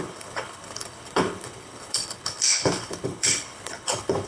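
A string of sharp clicks from a Canon Pellix QL 35 mm SLR being handled as its hinged metal film back is swung shut and latched, the two loudest clicks in the middle.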